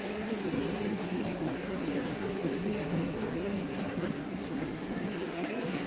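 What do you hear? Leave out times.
Steady wind and sea-water noise.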